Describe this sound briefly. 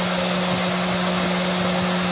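Homemade CNC machine's spindle running steadily with a hum and a high whine as its bit cuts into a copper-clad circuit board.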